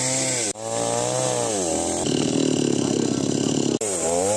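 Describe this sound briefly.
Stihl two-stroke chainsaw running at high revs and cutting through a fallen tree trunk, its engine pitch sagging and rising as the chain bites into the wood.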